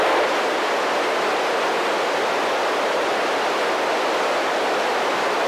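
Steady loud static hiss from an FM handheld radio with the squelch open, the empty SO-50 satellite downlink between transmissions. It comes on suddenly and cuts off suddenly near the end.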